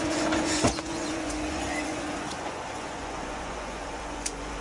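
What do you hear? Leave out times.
Off-road vehicle running steadily at low speed, a constant low drone with rumble. A few sharp knocks and clicks come through.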